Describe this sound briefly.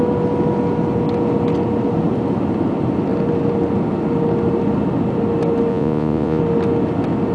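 Airbus A320 cabin noise on final approach with flaps extended: a steady rush of engine and airflow noise under a constant droning hum.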